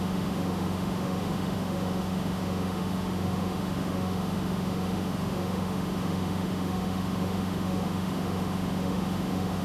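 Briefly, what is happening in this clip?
Cessna 150's four-cylinder Continental O-200 engine and propeller running steadily in cruise flight, a constant drone heard inside the cabin.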